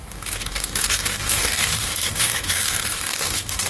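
Plastic bag of potting soil crinkling and rustling as it is handled and set down, a dense crackly rustle from about half a second in until near the end.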